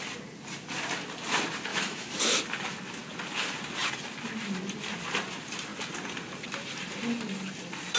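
Plastic chemical drape rustling and crinkling as it is handled and wrapped around a mannequin head, with a couple of sharp clicks.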